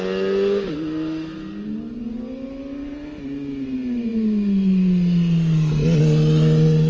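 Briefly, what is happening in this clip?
Sport motorcycles riding through hairpin bends one after another, each engine's pitch rising under acceleration and falling as it slows, with a few sudden pitch drops.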